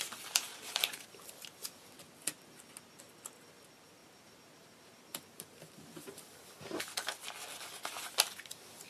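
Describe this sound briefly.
Paper rustling and light clicks from hands handling a sheet of planner stickers and pressing stickers onto planner pages, in three short spells.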